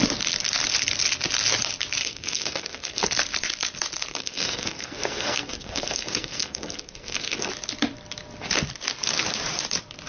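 Clear plastic shrink wrap crinkling and tearing as it is peeled by hand off a cardboard card-game box, in a continuous run of irregular crackles.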